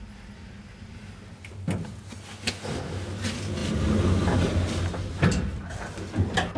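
Passenger lift running: a steady low hum, with several sharp clanks and knocks of the car and doors and a swell of rumbling noise about halfway through.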